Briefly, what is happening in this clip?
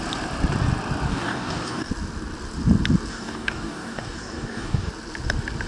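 Wind buffeting the microphone of a camera on a moving bicycle in irregular low gusts, over a steady hiss of tyres rolling on asphalt.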